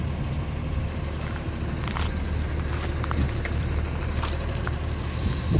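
Steady low engine hum of a motor vehicle, with a few faint clicks over it and a louder low rumble near the end.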